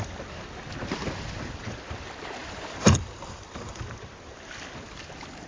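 Shallow river rapids rushing and splashing around a kayak as it runs through a riffle, with a sharp knock about halfway through and a few fainter knocks.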